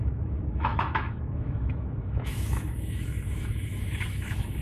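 Aerosol brake cleaner spraying onto a new brake rotor to strip the oil it was shipped with. A short burst comes about a second in, then a steady hiss from about halfway through.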